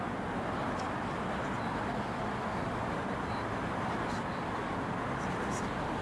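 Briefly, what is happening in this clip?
Steady roadway traffic noise from a busy city boulevard, with indistinct voices mixed in.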